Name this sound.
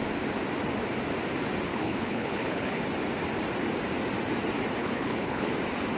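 rushing noise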